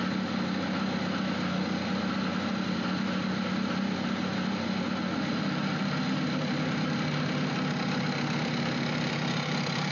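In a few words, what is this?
snowmobile engine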